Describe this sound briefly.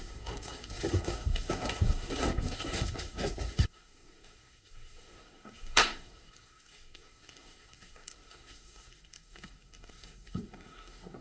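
Plastic vacuum-bag film crinkling and rustling as hands press it down over a composite layup, with a few sharp knocks before it and one click after it.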